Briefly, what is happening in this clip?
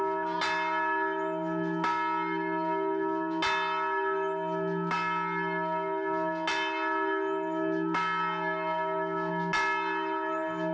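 Large church bell swinging and ringing, heard up close beneath it in the belfry.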